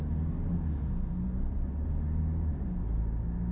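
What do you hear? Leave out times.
Car being driven: a steady low rumble of engine and road noise, with the engine note rising and falling as the car speeds up and slows down, and a few faint clicks.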